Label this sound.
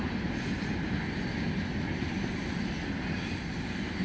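freight train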